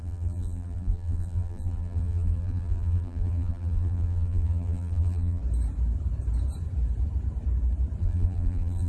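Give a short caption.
A steady low rumble, with scattered light metallic clinks as steel compressor valve plates and small valve parts are handled and set down.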